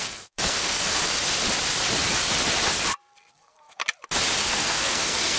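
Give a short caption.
Angle grinder with an abrasive disc grinding the surface of an anvil: a loud, steady harsh hiss of the spinning disc on metal.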